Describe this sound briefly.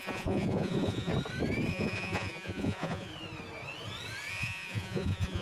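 Electric fishing reel's motor whining as it winds line.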